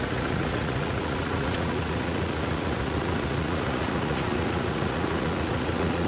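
Forklift engine idling steadily with an even low hum.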